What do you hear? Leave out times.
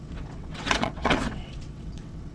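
A heavy benchtop instrument, a Soviet RF millivoltmeter, being moved into place on the workbench: a series of separate knocks and thumps.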